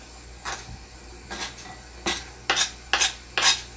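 Kitchen knife chopping cooked chicken on a cutting board, then scraping it off the board into a bowl: about six sharp knocks, spaced irregularly half a second to a second apart.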